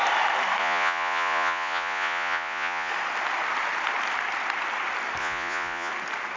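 Large crowd clapping and cheering. The applause fades gradually, leaving scattered single claps standing out near the end.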